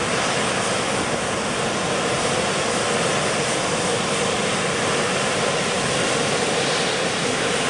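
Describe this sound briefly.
Embraer E-Jet airliner's twin turbofan engines running at taxi power: a steady loud rush with a faint whine.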